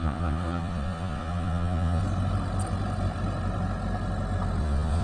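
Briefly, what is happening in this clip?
Heavy diesel engine of earthmoving equipment running steadily at a low, even speed.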